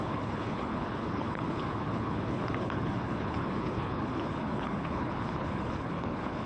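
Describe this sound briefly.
Storm wind buffeting the microphone over the rush of high surf breaking on the beach: a steady, dense noise with a few sharp ticks.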